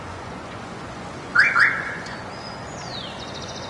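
Birds calling over a steady outdoor hiss: two loud, short calls in quick succession about one and a half seconds in, then a thin falling whistle and a fast high trill near the end.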